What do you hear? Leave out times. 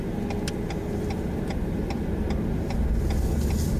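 A car driving, heard from inside its cabin: a steady low rumble of engine and road noise.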